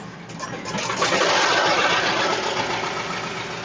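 Melco multi-needle embroidery machine running faintly as it stitches out a patch, coming up about a second in and running on steadily.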